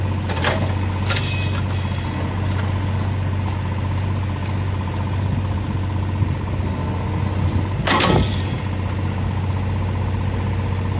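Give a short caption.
Hitachi ZX30U-5A mini excavator's diesel engine running steadily while the boom, arm and bucket are worked, with a few sharp knocks from the front linkage.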